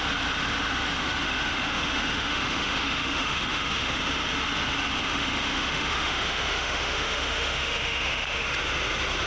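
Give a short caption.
Helicopter engine and rotor noise heard from inside the cabin in flight: a loud, steady drone.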